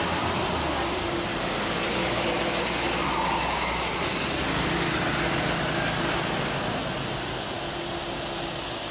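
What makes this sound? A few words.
jet engine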